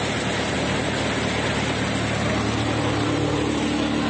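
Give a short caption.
Tractor-driven Harnam four-fan paddy thresher running steadily while threshing paddy: a loud, even mechanical din of the spinning threshing drum and fans, with a low steady engine hum under it.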